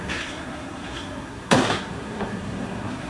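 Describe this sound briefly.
Kitchen handling sounds: a series of short knocks and clicks as containers and utensils are picked up and set down on a table.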